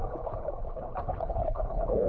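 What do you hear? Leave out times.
Splashing as a swimmer in fins enters a river.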